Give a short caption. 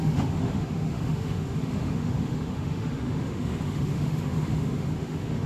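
A car driving, heard from inside the cabin.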